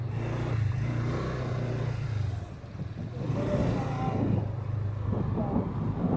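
Motorcycle engine running steadily while being ridden, dipping for a moment about two and a half seconds in and picking up again.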